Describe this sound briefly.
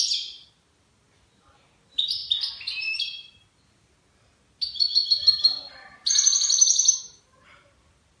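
European goldfinch singing: phrases of rapid twittering trills.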